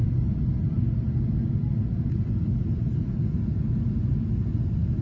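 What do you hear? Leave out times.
Steady low rumble of jet engine and airflow noise inside an airliner cabin, heard at a window seat over the wing during the descent to land.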